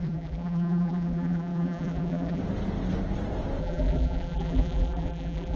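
Low, steady street rumble of vehicles, with a faint engine hum and a faint whine rising in pitch about three and a half seconds in.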